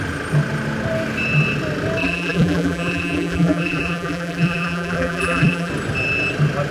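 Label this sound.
backup alarm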